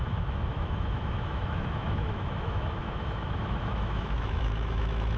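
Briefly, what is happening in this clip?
Ford 8000 tractor's six-cylinder diesel engine running steadily under load while pulling a five-furrow plough through the soil. The engine note shifts abruptly several times.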